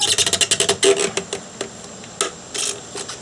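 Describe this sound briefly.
Plastic fuel pump assembly being worked apart by hand after its four holding tabs were cut: clicking and rattling of the plastic parts.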